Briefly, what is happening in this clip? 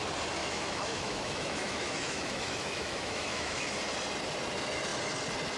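Autorack freight cars rolling steadily past: the continuous rumble and clatter of steel wheels on the rails, with a faint high wheel squeal at times.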